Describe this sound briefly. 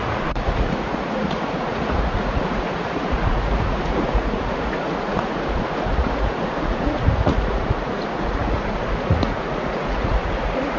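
Shallow mountain stream rushing steadily over rocks.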